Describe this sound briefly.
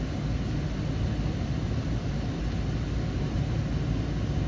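Cabin noise of a Boeing 777-200 taxiing, heard inside the cabin: a steady low rumble from its Rolls-Royce Trent engines at low thrust and the rolling airframe.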